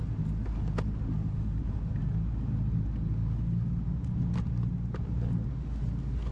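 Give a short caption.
A boat's motor running with a steady low drone, with a few faint sharp clicks over it.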